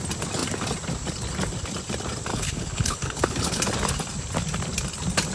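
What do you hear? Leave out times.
Shovel scooping wood chips and tipping them into a plastic garden cart, a few separate scrapes and thuds.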